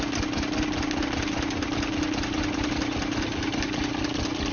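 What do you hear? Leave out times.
An engine running steadily, a constant hum with an even low throb.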